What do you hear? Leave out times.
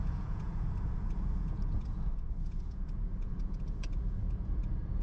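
A car being driven: steady low rumble of the engine and tyres on the road.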